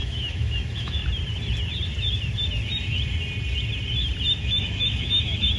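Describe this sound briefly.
A large flock of young domestic ducks peeping and calling together: a dense, continuous chorus of many short high-pitched calls.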